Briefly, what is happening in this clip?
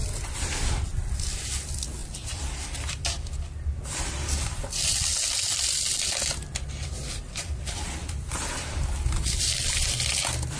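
Dry, dusty sand poured and crumbled by hand into a small plastic cup.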